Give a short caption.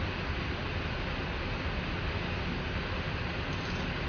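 Steady low hiss and hum of background room noise.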